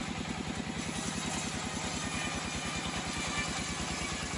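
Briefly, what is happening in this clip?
Engine-driven homemade band sawmill running steadily while its blade rips lengthwise through a log, with a rapid, even engine beat under the noise of the cut.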